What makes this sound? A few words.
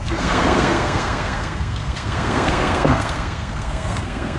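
waves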